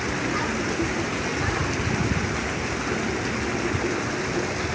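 Steady rushing water noise at a swimming pool.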